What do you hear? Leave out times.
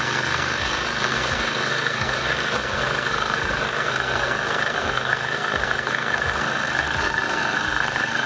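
Small engine of a portable petrol generator running steadily.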